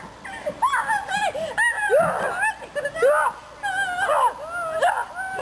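High-pitched children's squeals and yelps, rising and falling sharply in pitch, with no clear words.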